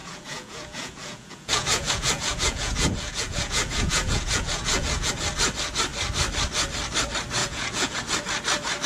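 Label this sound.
handsaw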